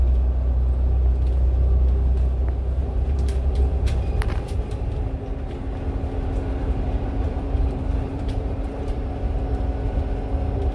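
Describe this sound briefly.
Steady engine drone and road rumble heard from inside a moving bus.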